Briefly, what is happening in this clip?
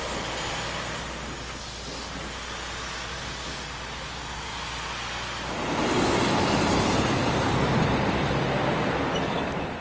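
Heavy trucks and other road traffic driving past, one after another, engine and tyre noise swelling and fading with each pass.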